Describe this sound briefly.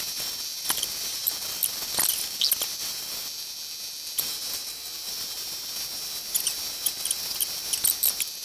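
Six-wheel combo cabbing machine running with a steady high whir while a hard stone is ground by hand on its wet 280-grit soft wheel, with scattered sharp squeaks and clicks as the stone is pressed and moved against the wheel.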